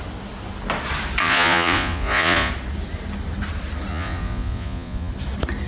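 Hard plastic housing parts of a humidifier being handled and set down: a cluster of short knocks and scrapes between about a half and two seconds in, the loudest near the end of that cluster.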